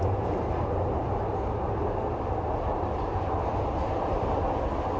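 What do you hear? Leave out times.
Glasgow Subway train heard from inside the carriage as it runs through the tunnel: a loud, steady rumble of wheels on rails.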